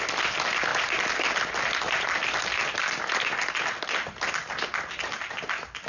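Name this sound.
applause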